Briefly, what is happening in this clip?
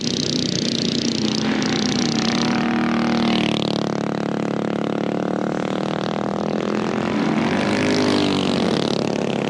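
Go-kart engines revving up and down as karts lap a dirt oval, their pitch rising on the straights and dropping into the turns again and again.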